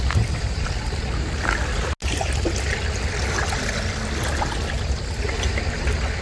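Hot water poured in a thin stream from a gooseneck kettle onto coffee grounds in a paper-filter pour-over dripper, a steady trickle over a low rumble. The sound drops out for an instant a little over one and a half seconds in.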